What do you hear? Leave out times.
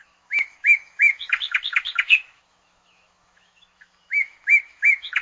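Small songbird singing. Each phrase is a few clear, high chirps running into a fast trill, with near silence between phrases.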